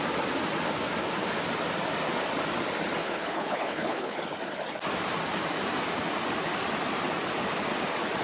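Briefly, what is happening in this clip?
Small rock waterfall: water cascading over boulders into a pool, a steady rushing noise.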